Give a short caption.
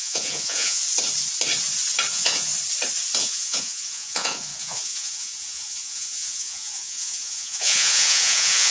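Chopped garlic and onion sizzling in hot oil in a metal wok, with many short clicks and scrapes of the stirring utensil against the pan.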